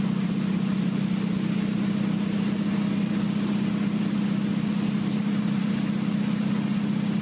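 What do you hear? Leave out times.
Small aircraft's piston engine and propeller droning steadily, heard from inside the cockpit as it flies low over water. It is a loud, even hum that holds the same pitch throughout.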